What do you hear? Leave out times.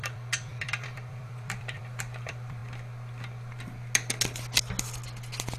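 A toilet tank-to-bowl bolt and nut being worked loose by hand under the tank.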